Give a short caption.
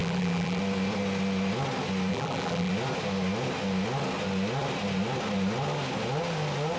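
Dallara SF14 Super Formula car's 2.0-litre turbocharged four-cylinder engine being warmed up. It idles steadily and is blipped on the throttle in repeated bursts.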